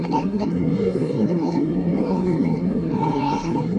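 A baby crying in drawn-out, wavering cries, the longest about a second in and about three seconds in, over the steady low rumble of an Airbus A321's cabin.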